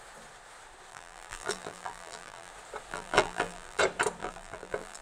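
Scattered metallic clicks and knocks as the valve cover of a DW12 2.2 HDi diesel engine is worked loose and lifted off the cylinder head. They start about one and a half seconds in, with the loudest knocks a little after the middle.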